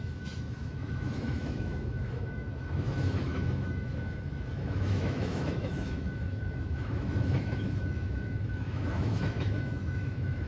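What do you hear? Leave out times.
Double-stack intermodal well cars of a freight train rolling past close by: a steady low rumble of steel wheels on rail, with a clack now and then as the wheels pass over joints. A faint steady high-pitched ring runs under it.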